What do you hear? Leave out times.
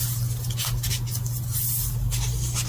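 Soft rustling of thick paper as journal pages and tags are handled and a page is turned.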